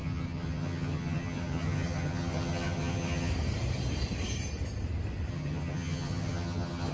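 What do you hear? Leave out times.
Freight train of boxcars rolling past, a steady loud rumble of steel wheels on the rails.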